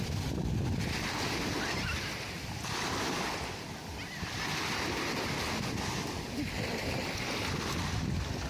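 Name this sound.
ocean waves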